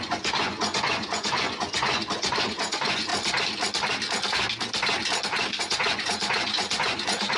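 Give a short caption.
Pakistani-made 26 hp stationary diesel engine (Modern Industries, Daska) running steadily, with a fast, even mechanical clatter.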